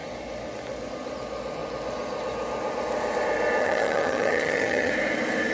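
G-scale model train led by two BNSF diesel locomotives running along the garden track, its running sound growing louder as it approaches. A steady higher whine joins about halfway through.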